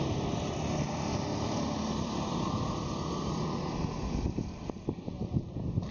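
Road traffic with motorcycles passing, a steady dense rush of engine and tyre noise. After about four and a half seconds it thins out and a few short knocks are heard.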